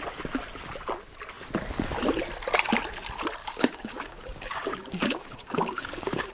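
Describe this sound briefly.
A hooked fish thrashing at the water's surface against the rocks: a run of irregular splashes and slaps.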